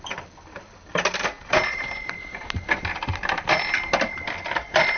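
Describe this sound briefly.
A small metal bell on a vintage Fisher-Price parking garage toy dinging in three quick runs of four or five strikes, each ring lingering briefly, with plastic clicks and clatter from the toy between them.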